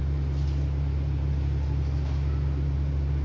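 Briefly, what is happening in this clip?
Diesel passenger train standing at a platform with its engines idling: a steady low drone.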